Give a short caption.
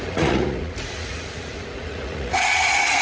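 Yang SMV-1000 CNC vertical machining center running: a steady machine hum, broken by several short blasts of compressed-air hiss and a few sharp clunks.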